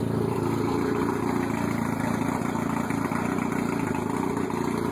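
115 hp Mercury outboard motor idling steadily in reverse gear, run out of the water on a garden-hose flush.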